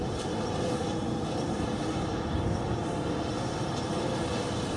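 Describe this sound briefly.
Camera drone's rotors whirring steadily at a hover, a fixed multi-pitched hum.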